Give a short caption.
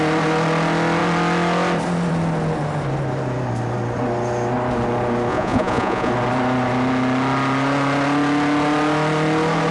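Turbocharged four-cylinder engine of a SAAB 900 race car running hard, heard from inside the cabin.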